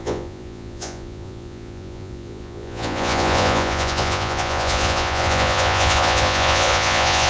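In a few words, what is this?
model train cars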